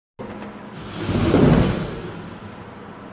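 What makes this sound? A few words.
robot arms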